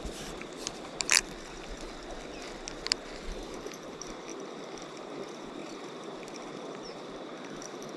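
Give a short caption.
River water running steadily, with a few brief sharp clicks.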